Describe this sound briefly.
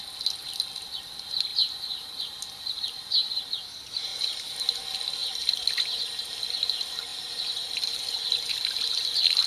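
Water running from an outdoor tap and splashing onto a thick cloth held under it, soaking the cloth through.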